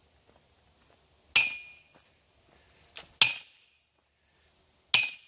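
Sledgehammer driving a metal greenhouse ground post into the ground: four heavy blows, one about every second and three quarters, each a sharp clang with a short ringing metallic tail.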